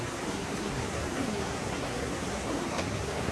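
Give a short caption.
Steady rushing of a fast mountain stream, an even hiss of running water.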